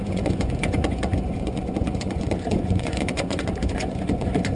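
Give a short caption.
Spinning reel being cranked, its gearing giving a fast, continuous ticking rattle over a steady low rumble.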